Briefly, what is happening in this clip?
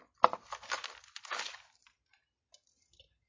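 Gritty potting mix of soil, perlite and volcanic stone being scooped with a plastic hand trowel. A few small clicks.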